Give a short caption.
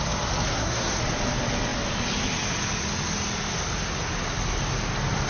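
Road traffic on a wet road: motorcycles and heavy trucks passing, engines running with a steady hiss of tyres.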